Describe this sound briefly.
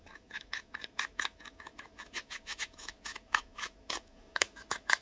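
Pressed powder eyeshadow being scraped and crumbled out of the palette pans with a small pointed tool.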